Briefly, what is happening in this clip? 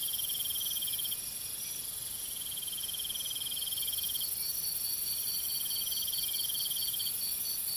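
Insects trilling in a chorus.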